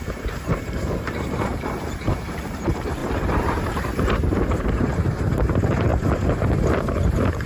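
Skis sliding and scraping over snow on a downhill run, with many small irregular scrapes and chatters, and wind rumbling on the microphone, the whole growing louder as speed builds.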